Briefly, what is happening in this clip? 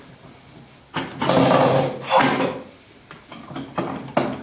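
Woodworking at the bench: groups of tool strokes on wood.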